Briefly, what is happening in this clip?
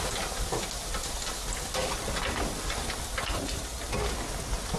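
Freshly fried shrimp tipped out of an electric deep fryer's wire basket, with irregular light clatters and taps.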